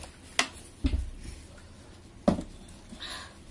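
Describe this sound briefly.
People drinking water and eating by hand at a table: sips and swallows, with several sharp knocks as glasses are set down on the tabletop.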